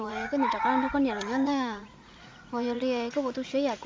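A chicken calling in the background, over a woman talking, mostly in the first two seconds.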